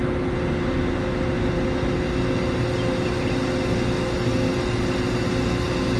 Fengshan Station - Beside the railway
Beside the railway, Train ready to go, Sony Hi-MD MZ-RH1, Rode NT4